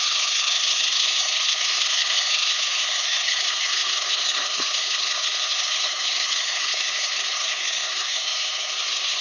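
Steady hiss of background noise, with no distinct events.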